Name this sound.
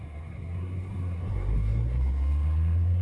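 motorcycle engine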